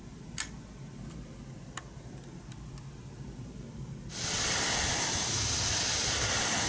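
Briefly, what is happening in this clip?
Airbrush spraying paint onto small model-car wheels.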